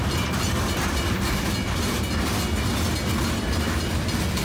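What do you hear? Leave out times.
Freight cars of a long Union Pacific train rolling steadily past at a grade crossing. Their steel wheels make a continuous rumble with fast clicking and clatter over the rails.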